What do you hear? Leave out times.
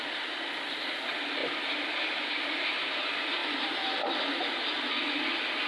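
Steady outdoor background murmur with faint distant voices.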